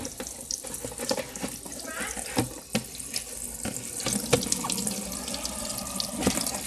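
Kitchen tap running into the sink while a plastic tray is scrubbed with a sponge under the water. Scattered sharp knocks and clatter come from the tray hitting the sink.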